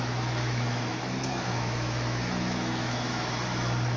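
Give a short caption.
Yanmar F20 compact tractor's diesel engine running steadily as the tractor drives around, the engine speed shifting a little now and then.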